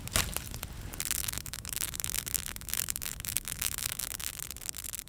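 Wood campfire crackling and popping over a steady hiss of burning. The crackle grows denser about a second in, as freshly added twigs flare up.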